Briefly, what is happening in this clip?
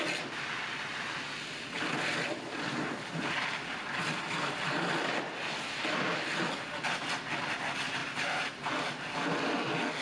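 A burning car being hosed down by firefighters: a dense hiss of water spray and fire, with crackles and sharp pops.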